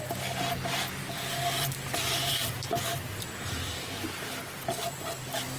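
Plastic squeegee spreading resin over fiberglass cloth on a surfboard: soft, wet rubbing and scraping strokes with a few light clicks, over a steady low hum.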